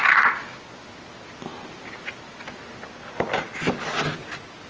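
A sheet of printing paper rustling as it is handled and lifted over a carved woodblock: a loud rustle just after the start, then softer rustles and a few light clicks a little past the middle.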